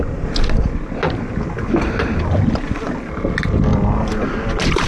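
Deck sounds of a fishing boat at sea: a steady low rumble with scattered short knocks and clicks, the loudest near the end.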